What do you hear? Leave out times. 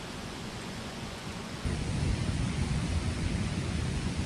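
Open wood fire burning in a stone fire ring.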